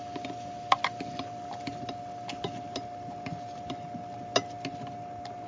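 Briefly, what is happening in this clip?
Scattered light clicks and taps of ingredients and utensils being handled at a blender while a salsa is put together.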